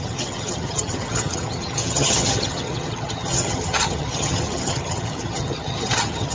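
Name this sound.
porcupine quills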